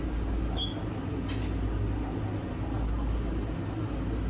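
Cabin noise of an automated airport people-mover train arriving at a station: a steady low rumble and hum, with a brief high chirp about a second in and a short click soon after.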